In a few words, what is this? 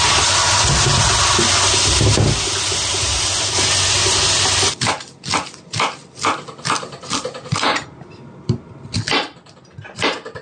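knife chopping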